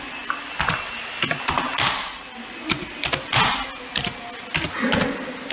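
Computer keyboard typed on slowly, single keystrokes clicking at an uneven pace, a few struck harder than the rest.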